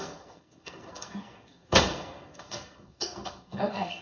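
Sheet pan of toasted bread cubes being taken out of a kitchen oven: a sharp clunk about halfway through, with a few smaller knocks near the end.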